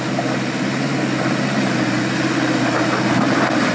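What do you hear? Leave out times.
Off-road 4x4's engine working under load.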